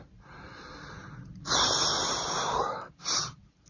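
A man breathing hard close to the microphone: soft breathing, then a long loud breath about halfway through and a short one near the end.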